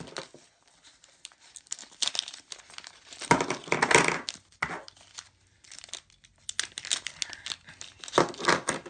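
Thin plastic bags crinkling and being torn open in a few short bursts, loudest about three seconds in and again near the end, with light knocks as small poured silver pieces are set down on a wooden table.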